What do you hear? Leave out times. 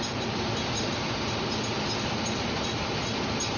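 Steady, loud machinery noise of an offshore drilling rig, a low hum under a wide rushing noise.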